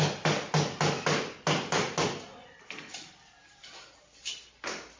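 Rapid hammer strikes during building renovation work, about four a second for two and a half seconds, then a pause and a few more blows near the end.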